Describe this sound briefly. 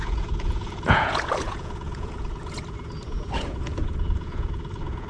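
Clicks, knocks and rustling of fishing gear and a fish being handled aboard a kayak, with low wind rumble on the microphone.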